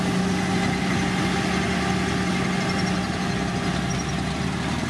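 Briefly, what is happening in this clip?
Heavy road-construction machinery's diesel engine running steadily with a constant hum.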